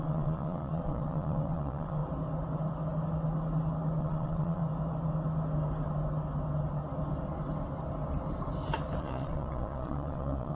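Freight train of tank cars rolling past, with a steady low hum from the distant EMD SD60 diesel locomotives pulling under throttle to get the train underway. The hum eases a little about three-quarters through, and a few sharp clicks come near the end.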